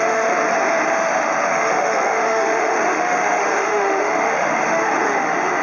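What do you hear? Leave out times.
Honda GX31 four-stroke mini engine being started by hand.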